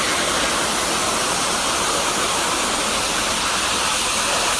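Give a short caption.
Pressure washer spraying a high-pressure jet of water onto a boiled ram skull on concrete.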